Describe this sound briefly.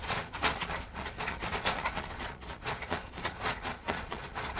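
Wooden spoon stirring and scraping thick genfo (Ethiopian flour porridge) in a nonstick saucepan.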